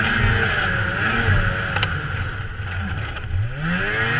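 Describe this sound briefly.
Racing snowmobile engine heard from the rider's seat, revving up and dropping back over and over as the sled accelerates and slows through the course.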